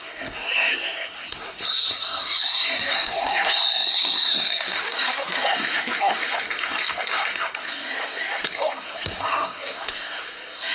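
Referee's whistle blown three times, two short blasts and then a longer one, over shouting from players and spectators: the full-time whistle ending the match.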